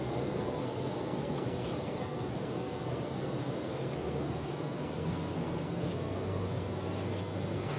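Steady drone of engines and rushing air heard inside the cabin of an airborne jet, with a low hum under it; the tone shifts slightly near the end.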